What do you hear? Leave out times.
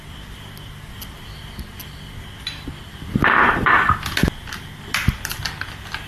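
Small clicks and knocks of a plastic measuring spoon and kitchen containers being handled.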